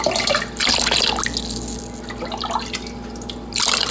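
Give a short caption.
Chicken broth being ladled from a pan and poured into plastic containers.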